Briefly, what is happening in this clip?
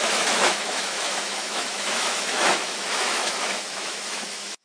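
Dry palm-leaf thatch rustling and crackling in several bursts as leaves are handled on a bamboo roof, over a steady background of insects.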